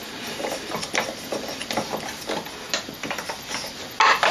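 Small, irregular wooden clicks and creaks from a large wooden socket tool turning a wooden bolt into a wooden toy steam engine. One louder wooden knock comes near the end.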